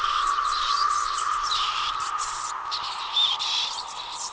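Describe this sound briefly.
Night-time ambience of chirping insects and birds over a steady high hum, slowly fading.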